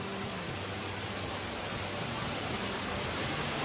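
Rushing of an underground cave waterfall, a steady hiss that slowly grows louder as it draws nearer, with a faint low steady hum underneath.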